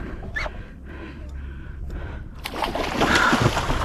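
Water splashing beside a kayak as a hooked yellowfin tuna is brought to the surface, with a few sharp clicks in the first half. The splashing grows louder about two and a half seconds in.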